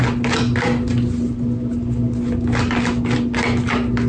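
Tarot cards being shuffled by hand: two short runs of soft card slaps and riffling rustles, the second about two and a half seconds in, over a faint steady hum.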